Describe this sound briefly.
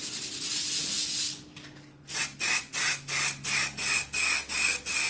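Hand sanding of filler on a resin 3D-printed part.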